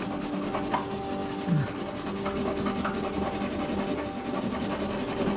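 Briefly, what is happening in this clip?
Soft, steady scratching of a brown colouring pencil shaded back and forth on paper.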